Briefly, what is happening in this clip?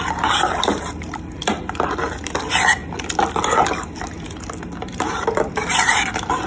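Steel ladle stirring watery tomato rasam in a stainless steel pot, clinking against the pot several times with the liquid swishing in between.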